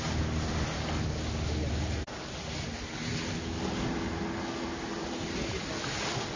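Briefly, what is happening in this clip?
Outboard-powered boat running at speed over choppy water: rushing and splashing spray off the hull and wind buffeting the microphone, with the steady drone of the Yamaha 150 outboard motor beneath.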